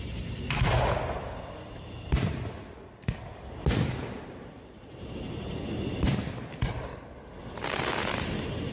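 Aerial fireworks shells bursting: six sharp booms in irregular succession, some followed by a crackling hiss, with another crackling swell near the end.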